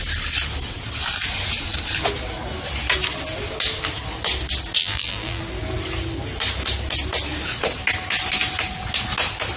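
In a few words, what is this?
clicks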